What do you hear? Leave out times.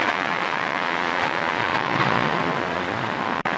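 Dense, slow-moving motorway traffic: a steady wash of car and van engines and tyre noise.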